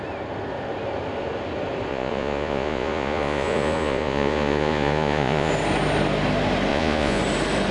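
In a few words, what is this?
freight train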